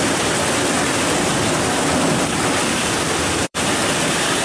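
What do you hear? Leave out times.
Heavy rain pouring down steadily, a dense even hiss with no thunder.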